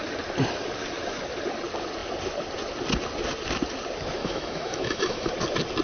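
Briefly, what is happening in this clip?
Steady rush of a forest stream, with a few short sharp clicks of sticks and birch bark being handled.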